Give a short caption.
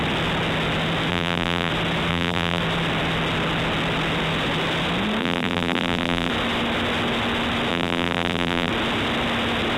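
Electric motor and propeller of a Parkzone T-28 Trojan RC plane in flight, heard from its onboard camera: a steady hum under a heavy rush of air.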